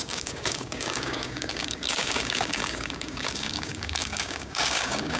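Crinkling and rustling of thin plastic packaging as a pack of card sleeves is opened and handled, many small crackles with two louder bursts, about two and four and a half seconds in.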